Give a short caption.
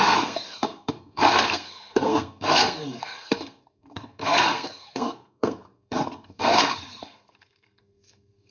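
Hand-held immersion (stick) blender run in a string of short pulses, its motor whirring up and down in pitch as it spins up and slows.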